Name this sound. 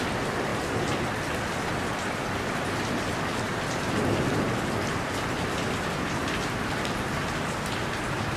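rain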